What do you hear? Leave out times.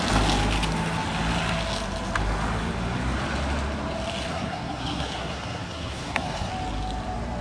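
Peugeot 206 car engine revving up and down as it accelerates and brakes through slalom cones.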